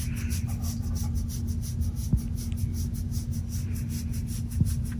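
A hand scratching a dog's fur on its rump: quick, even rubbing strokes, several a second. A steady low hum runs underneath.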